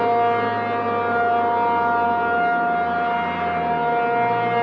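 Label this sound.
warning siren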